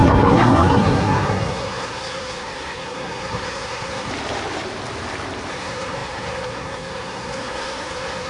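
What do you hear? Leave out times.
A sportfishing boat running through inlet surf: engine noise mixed with rushing water and wind on the microphone.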